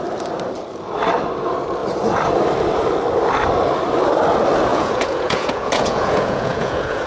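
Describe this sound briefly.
Skateboard wheels rolling over rough asphalt, broken several times by sharp clacks of the board popping and landing.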